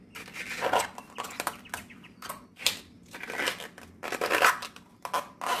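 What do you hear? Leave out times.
Banana-flower bracts being peeled and torn off by hand.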